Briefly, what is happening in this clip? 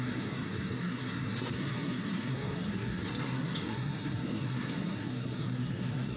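Engine of a railroad-tie grapple loader running steadily with a low hum, with a few sharp knocks now and then.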